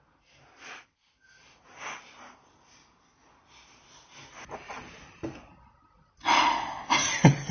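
Small scrapes and clicks of a tool prying a Motorola 68000 CPU chip up out of its socket. Near the end comes a heavy breath with rustling handling noise, the loudest part, with a sharp click in it.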